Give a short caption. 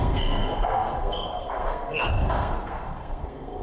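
Table tennis balls clicking off bats and tables from several rallies at once, irregular and overlapping, with a few louder knocks, in a large echoing hall. Voices carry across the hall.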